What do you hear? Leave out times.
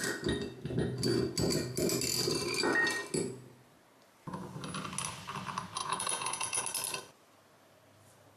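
A bench vise's steel lead screw rattling and clinking against the sliding jaw as it is handled and turned, in quick irregular metallic clicks.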